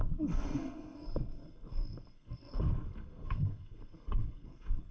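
Footsteps thudding on wooden steps and floorboards at an uneven pace, with a brief rustling scrape about half a second in. Insects chirp in an even, repeating pattern underneath.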